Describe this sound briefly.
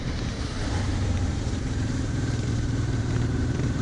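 Motorcycle engine running at road speed, heard from the bike with wind and the hiss of tyres on a wet road.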